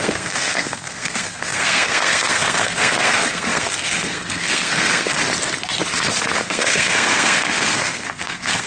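Thin nylon fabric of a foldable packable backpack rustling and crinkling as it is pulled out of its folded pouch and opened out by hand, an irregular run of rustles and small scrapes.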